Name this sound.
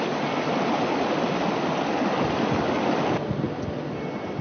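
stream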